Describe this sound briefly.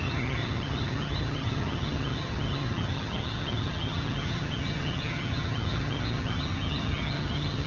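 Red-vented bulbul nestlings begging with short, high chirping calls in irregular bursts.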